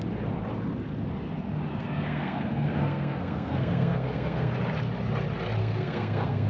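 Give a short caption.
The twin Bristol Mercury nine-cylinder radial engines of a Bristol Blenheim Mk I run steadily as it flies a low pass.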